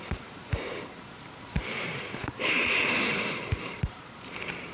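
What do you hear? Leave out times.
Irregular light taps on a tablet touchscreen as the drawing app is worked.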